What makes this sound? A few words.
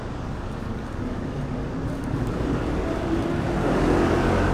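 seasoning pouring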